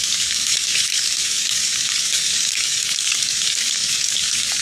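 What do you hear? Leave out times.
Steady rain falling in a forest: a faint, even hiss made of a dense patter of individual drops.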